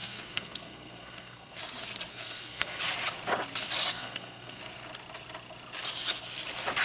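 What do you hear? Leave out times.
Paper pages of a softcover coloring book being turned and smoothed flat by hand: continual rustling and crinkling with sharp page flicks.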